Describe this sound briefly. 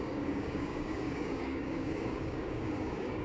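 MTR Island Line M-Train metro car running at speed, heard from inside the carriage: a steady rumble and hum.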